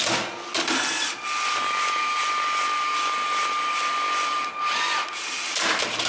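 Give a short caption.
LEGO SPIKE Prime robot Rubik's Cube solver at work: its motors whir steadily with a thin high tone.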